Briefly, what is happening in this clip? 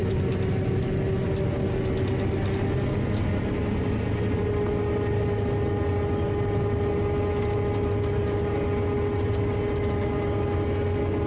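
A self-propelled forage harvester (corn chopper) running steadily as it cuts and chops standing corn, heard from inside the cab.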